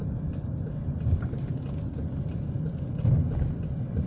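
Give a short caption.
Steady low rumble of a car driving, heard from inside the cabin.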